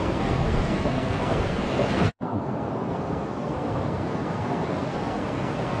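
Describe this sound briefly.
Whitewater river rapids rushing, a dense steady noise of churning water.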